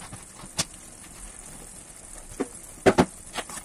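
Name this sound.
simmering sauce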